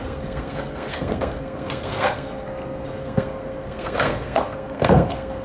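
Hand-stitching a sail: sailcloth rustling and waxed whipping twine rasping as the needle is pulled through thick webbing with pliers. A series of short, irregular scrapes and pulls, the loudest about five seconds in.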